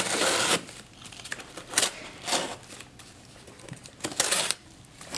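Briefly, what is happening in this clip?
Packing tape being peeled and ripped off a cardboard box and the cardboard flaps being pulled open, a series of irregular scraping rips.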